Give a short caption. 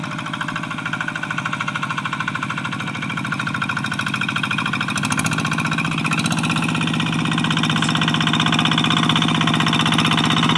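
Single-cylinder diesel engine of a two-wheel hand tractor running steadily under load as it pulls a moldboard plough through dry paddy soil.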